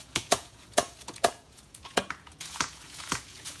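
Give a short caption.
Dry broom straw crackling and rustling as a bundle is handled and bound onto a wooden broom stick, with many sharp clicks and snaps and stretches of denser rustling.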